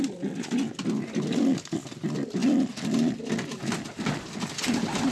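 Domestic pigeons cooing, a run of short low coos about two or three a second, with light rustling and clicks from the straw nest being handled.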